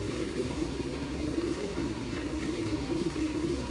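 Steady drone of a running engine: a low rumble with a constant hum, unchanging throughout.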